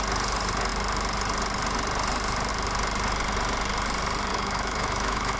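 Steady engine and road noise inside the cabin of a moving car.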